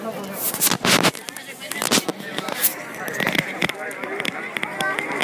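Crowd chatter with a series of sharp, irregular clicks and pops scattered through it, the loudest cluster about half a second in.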